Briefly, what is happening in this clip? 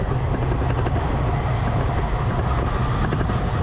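Motorcycle riding through town traffic: a steady engine and road rumble with heavy low wind noise on the microphone.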